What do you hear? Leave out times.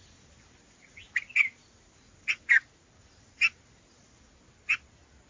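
Red-vented bulbul calling.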